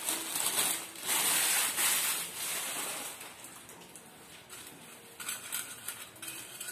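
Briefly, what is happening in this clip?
Spatula scraping and knocking against a wok while stir-frying noodles.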